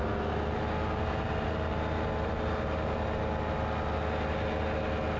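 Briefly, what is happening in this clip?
Paramotor engine and propeller running steadily in flight.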